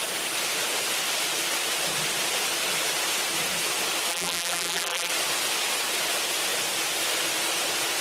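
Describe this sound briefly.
Steady rushing water in a polar bear pool, an even hiss like a waterfall or stream.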